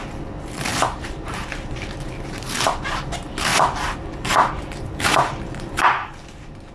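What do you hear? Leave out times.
Chef's knife chopping bunched spinach on a bamboo cutting board.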